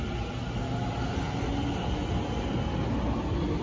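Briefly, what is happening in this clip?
Tokyo Metro 10000-series electric train pulling out of a station: its traction motors whine, rising in pitch as it gathers speed, over a steady rumble of wheels on rail.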